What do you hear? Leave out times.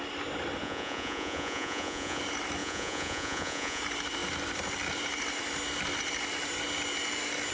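Electric hand mixer running steadily at one speed, its beaters working through an egg batter.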